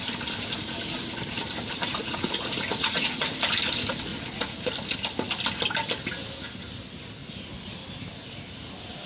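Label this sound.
pouring liquid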